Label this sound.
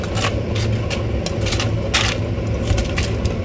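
potatoes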